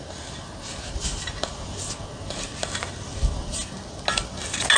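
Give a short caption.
Long-handled garden fork stirring loose soil to mix fertilizer into the top layer.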